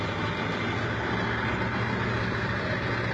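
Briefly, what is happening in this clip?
Fishing boat's engine running steadily, a low even hum under a hiss of wind and water.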